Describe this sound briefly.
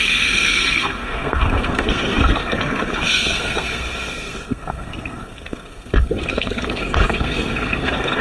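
Scuba regulator heard underwater.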